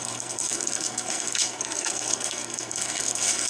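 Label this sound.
plastic packaging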